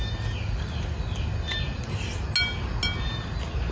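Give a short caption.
A metal spoon clinking and scraping on a plate while someone eats, a handful of sharp clinks.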